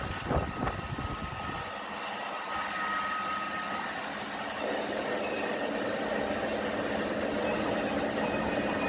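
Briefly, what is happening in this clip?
Laser cutting machine running.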